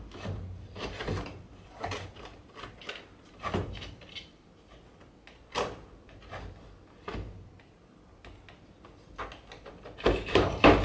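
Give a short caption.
Wooden floor slats of a cat cage knocking, rubbing and clattering against the plastic tray as a cat paws and noses between them for dropped food: irregular clicks and thuds, with a few louder bursts of clatter.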